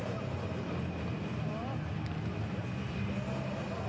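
Live match sound from a football pitch with no crowd: a steady low hum with faint, distant shouts from players.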